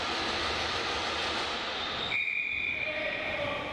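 Loud, steady rush of a box lacrosse game in an echoing arena. About halfway through the rush drops away and a brief high squeal sounds.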